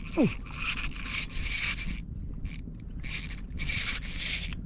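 Spinning reel being cranked to wind in line against a fish, its gears and rotor whirring in several bursts that stop and start. A short falling whistle sounds just after the start.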